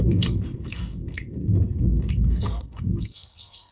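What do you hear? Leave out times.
A person eating rice and chicken rezala by hand from a steel plate, with fingers working the food and chewing with small mouth clicks.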